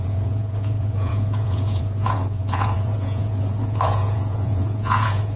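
Frothed milk being poured from a stainless steel jug into a cup of espresso: faint, with a handful of short clicks and taps over a low steady hum.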